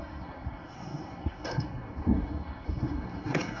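A baseball pitch smacking into the catcher's mitt once, a single sharp pop near the end, over faint open-air background.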